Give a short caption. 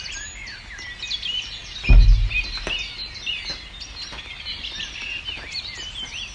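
Many songbirds singing and chirping at once in a dense, continuous chorus.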